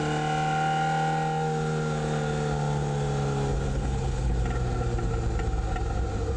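1985 Ferrari 308 QV's flat-plane-crank V8 running while the car is driven, heard from outside by the rear wheel. The engine note rises slightly, then slowly falls. About halfway through it fades under a low rumble, and it comes back near the end.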